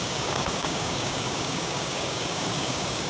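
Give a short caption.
Steady rushing of water pouring through a spillway.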